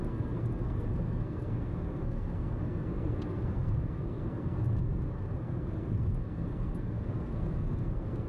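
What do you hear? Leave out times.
Steady low rumble of road and engine noise from a car driving along a highway, heard from inside the cabin.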